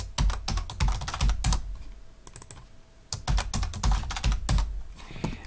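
Typing on a computer keyboard: two quick runs of keystrokes with a short pause between them.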